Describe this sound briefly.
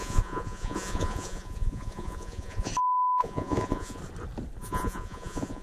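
Wind buffeting the camera microphone, with water splashing around the kayak and knocks from handling the rod as the spinning reel is cranked.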